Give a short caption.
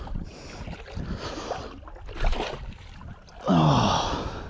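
Water sloshing around the legs of a man wading through a shallow channel.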